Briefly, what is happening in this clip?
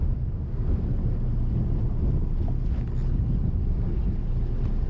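Wind buffeting the microphone in a steady low rumble, over choppy sea washing alongside the boat.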